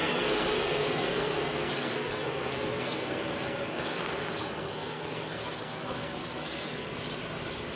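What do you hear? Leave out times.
Crickets chirping in a steady, pulsing chorus, over the low hum of a car engine running that fades as the car drives away.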